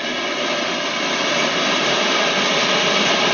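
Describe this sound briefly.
Several Funke Silbertürme, small F1 firework fountains, burning at once.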